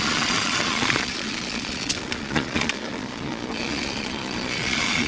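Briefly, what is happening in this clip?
Mountain bike riding fast down dirt singletrack: a steady rush of tyres on dirt and wind on the camera microphone, with a couple of sharp knocks as the bike hits bumps.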